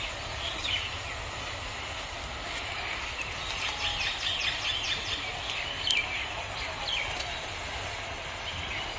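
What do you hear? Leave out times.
Open-air ambience: a steady low rumble with scattered, faint bird calls.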